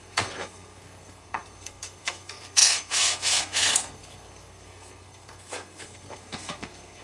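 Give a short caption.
Short scraping and rubbing noises from hand work on an electric scooter's battery deck with a cordless drill.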